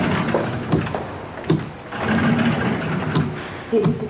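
Motorised barred prison gate buzzing as it slides open at the press of a wall button, with a few sharp clicks and clunks from its mechanism.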